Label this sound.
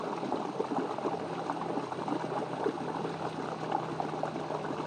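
stream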